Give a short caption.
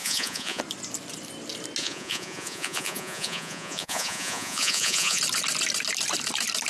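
Eggs cracked on the rim of a steel bowl.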